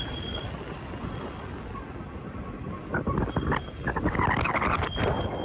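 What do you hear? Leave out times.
Freight train rumbling past under heavy wind buffeting on the microphone.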